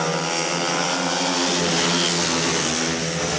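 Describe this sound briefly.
Four speedway motorcycles racing round a shale oval, their single-cylinder 500 cc methanol engines running loud and continuous, the pitch wavering up and down as the riders throttle through the bends and straights.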